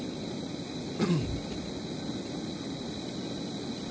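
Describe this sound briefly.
Gas torch burning with a steady hiss, its flame heating the copper tubing at a refrigerator compressor to braze on a charging valve.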